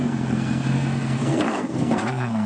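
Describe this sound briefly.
Race car engine at full throttle, its pitch climbing and dropping at each gearshift.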